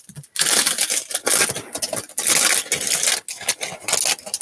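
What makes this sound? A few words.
cellophane packaging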